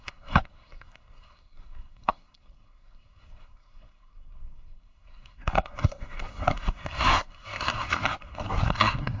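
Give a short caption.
Skis sliding and scraping over packed snow, with scattered sharp clicks and knocks.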